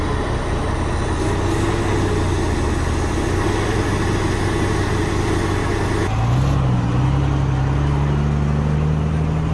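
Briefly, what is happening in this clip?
Dump truck's diesel engine running under load, heard from inside the cab.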